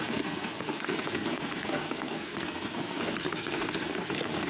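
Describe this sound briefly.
Fezzari La Sal Peak mountain bike rolling down a rocky, leaf-covered trail: a steady crunching rush of tyres over stone, dirt and dry leaves.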